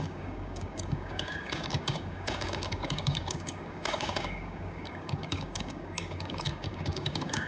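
Computer keyboard being typed on: irregular runs of key clicks with short pauses between them, as a file name is entered.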